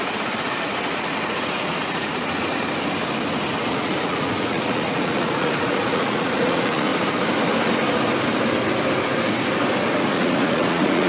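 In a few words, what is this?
scooter engine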